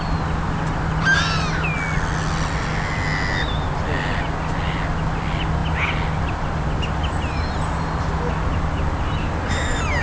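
Scattered bird calls, short chirps and harsher calls every second or two, over a steady low hum.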